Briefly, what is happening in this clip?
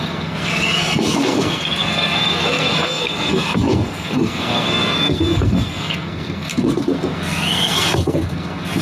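Deck winch hoisting bags of fish out of a fishing boat's hold.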